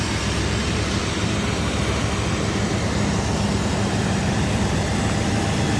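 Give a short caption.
Fire engine running steadily at the fireground, a constant low engine drone.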